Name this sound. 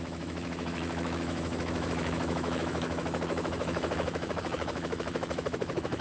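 helicopter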